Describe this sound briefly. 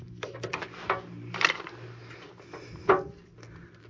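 Hands working with vinyl electrical tape and a plastic block heater plug connection: a scattered run of light clicks, taps and rubs, over a steady low hum.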